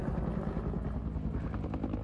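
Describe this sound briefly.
Two-bladed firefighting helicopter flying overhead with its water bucket slung beneath: a steady, loud rotor chop over engine noise.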